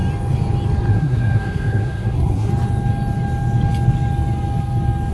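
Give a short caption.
CN freight train's diesel locomotives and cars rumbling past.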